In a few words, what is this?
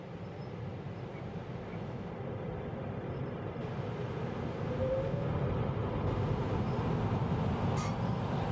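train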